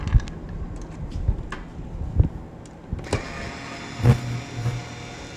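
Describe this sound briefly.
Cordless screwdriver's motor whirring in spells as screws are backed out of a Tennant floor scrubber's motor housing, with a few sharp clicks and knocks in between.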